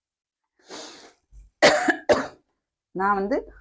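A person coughs twice in quick succession, about half a second apart, after a short breath in.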